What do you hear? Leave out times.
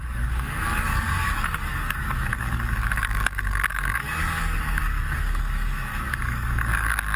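Snowmobile engine running under throttle.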